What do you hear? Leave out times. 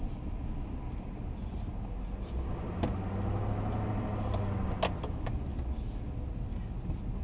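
Truck engine and tyre noise heard from inside the cab while driving, the engine note rising and falling several times as the truck speeds up and slows. A couple of short, sharp clicks are heard along the way.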